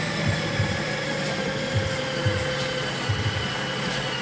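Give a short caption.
Ninja Auto-iQ food processor motor running steadily as it blends cooked yam into pounded yam, with a high whine that drifts slowly lower in pitch.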